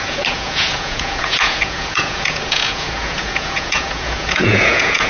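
Small screwdriver working a side screw in a white plastic MacBook case: a run of about a dozen irregular sharp clicks, with a brief scrape a little under four and a half seconds in.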